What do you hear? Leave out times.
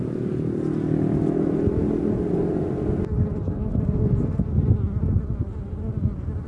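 A mass of honeybees buzzing around open hive frames: a steady hum of many wings, its pitch wavering up and down.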